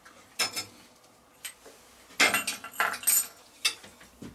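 Small glass hot-sauce bottles being handled and their caps twisted open: a few sharp clinks and clicks, the busiest stretch about two and a half to three and a half seconds in.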